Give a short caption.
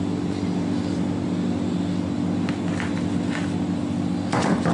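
A steady low machine hum.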